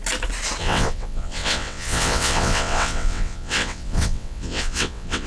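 Paper dollar bills being handled: short rustles and crinkles with light taps, several of them spaced irregularly.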